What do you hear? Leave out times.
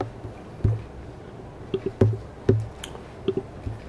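Irregular faint clicks and soft knocks, about a dozen spread unevenly, from things being handled.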